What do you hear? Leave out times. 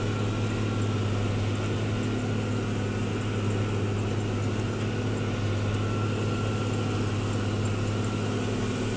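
New Holland TG285 tractor's diesel engine running steadily under ploughing load, heard as an even drone from inside the cab.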